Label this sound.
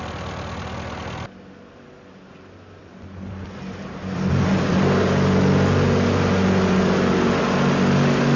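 tractor engine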